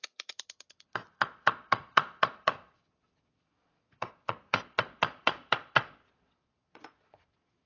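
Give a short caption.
A hammer striking a metal punch against the cast housing of an old screw hoist, in four quick runs of about eight to ten sharp blows each, working the seized housing halves apart.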